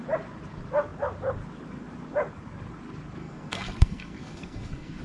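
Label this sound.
dog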